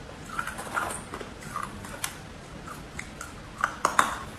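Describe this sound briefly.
Hard ice being bitten and chewed: sharp, irregular cracking crunches as the ice breaks between the teeth.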